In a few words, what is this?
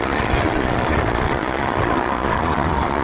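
road vehicle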